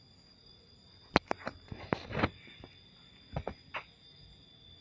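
Steady high-pitched insect calls, with a scatter of sharp clicks and knocks: a cluster from about one and a half to two and a half seconds in and a few more near four seconds.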